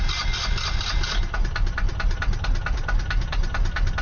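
Small inboard marine diesel of a sailboat running, a fast even clatter of knocks over a low throb. It is running so the newly rewired alternator can be checked for charging.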